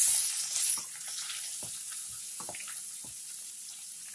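Sliced garlic and cumin seeds sizzling in hot oil in a stainless steel pan as a metal ladle stirs them, with a few light clicks of the ladle against the pan. The sizzle is loudest in the first second, then settles to a steady hiss.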